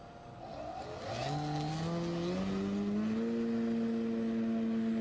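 Electric motor and propeller of an RC model airplane throttling up for takeoff: a hum that rises in pitch for about two seconds, starting about a second in, then holds steady at full power.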